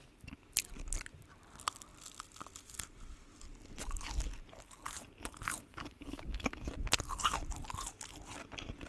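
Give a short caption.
Close-miked chewing and biting of chewy spicy Korean rice cakes (tteokbokki).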